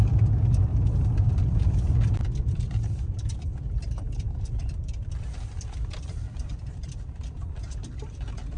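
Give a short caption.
Car on the road.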